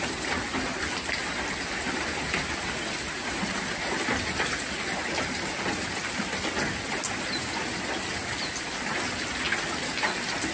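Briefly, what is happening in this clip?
Steady light rain falling among tree ferns: an even hiss with many separate drops ticking on the foliage.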